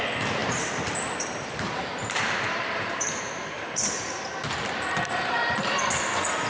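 Basketball game on a hardwood court: sneakers squeaking on the floor and the ball bouncing, with an impact about two seconds in and voices in the background.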